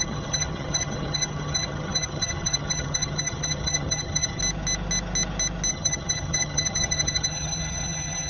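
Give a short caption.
Aftermarket reversing parking-sensor buzzer beeping at one steady pitch.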